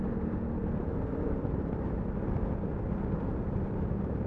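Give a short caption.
Honda Africa Twin DCT's parallel-twin engine running at road speed under heavy wind and road noise. The engine note changes a couple of times as the dual-clutch gearbox shifts on its own, without a clutch pull.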